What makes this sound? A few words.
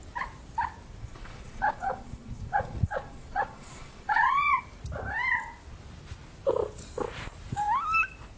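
cat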